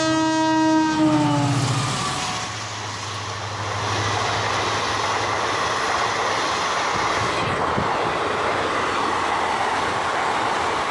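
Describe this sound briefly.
WDP4 diesel locomotive approaching.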